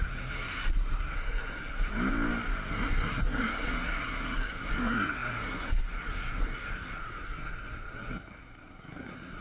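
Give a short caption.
Enduro motorcycle engine heard from an onboard camera as the bike is ridden hard off-road, revs rising and falling repeatedly with throttle and gear changes.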